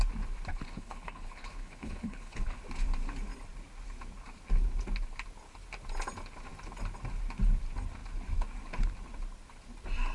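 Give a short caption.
Irregular knocks and low thuds of people and gear moving about a boat deck close to the microphone, with a few short clicks.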